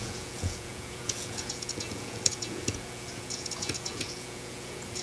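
Steady low hum of a hang-on-back aquarium filter running, with scattered short clusters of light clicking and a soft knock about half a second in.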